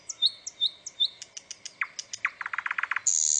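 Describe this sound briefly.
Thrush nightingale singing.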